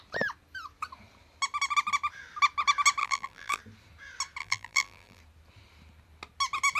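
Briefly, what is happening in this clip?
Squeaker in a plush toy squeaking in several quick runs of short, same-pitched squeaks.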